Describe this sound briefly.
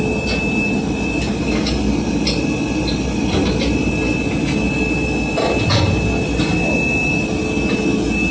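Steady low machine rumble inside a steel hull, with a constant thin whine over it and a few sharp knocks.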